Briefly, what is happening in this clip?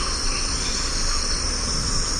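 Dense, steady chorus of many stridulating insects.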